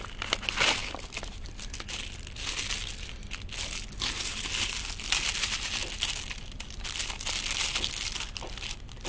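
Clear plastic packets and a paper courier mailer crinkling and rustling in irregular bursts as they are handled and unwrapped.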